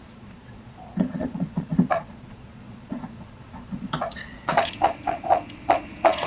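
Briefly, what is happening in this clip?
Light clicks and taps of a hand-held rotary drill's handpiece and a brass plate being set against a wooden bench pin.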